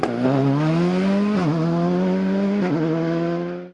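Rally car engine pulling hard, its pitch climbing in the first second and then holding high with two brief dips. It fades away and cuts off abruptly just before the end.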